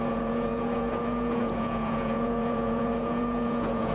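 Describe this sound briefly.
Volumetric concrete mixer truck running at a steady speed: a constant hum whose pitch holds steady throughout.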